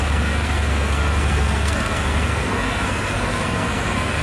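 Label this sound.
excavator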